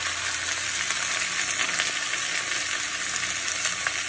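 Chopped mallow leaves frying in olive oil with onions and garlic in a pan: a steady sizzling hiss with a few faint ticks.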